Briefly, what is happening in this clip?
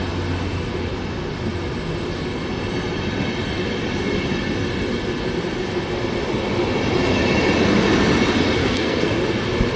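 VR double-deck passenger train rolling past along a station platform.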